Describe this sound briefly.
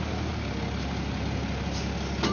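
Nissan dump truck's diesel engine idling steadily.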